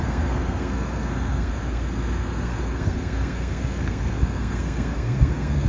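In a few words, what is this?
traffic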